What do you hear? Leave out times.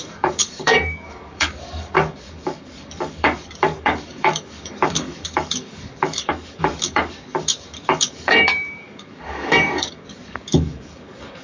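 Wooden rolling pin knocking and clicking on a granite rolling slab as a ball of oiled dough is rolled out.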